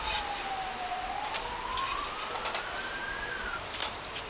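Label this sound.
siren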